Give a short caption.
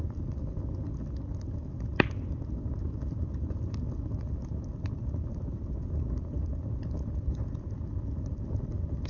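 Log campfire burning and crackling, with scattered sharp pops.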